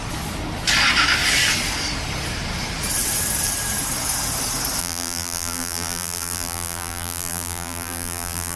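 Steady low rumble of city street traffic heard from a bicycle, with a short hiss about half a second in and a thin high hiss setting in a few seconds later.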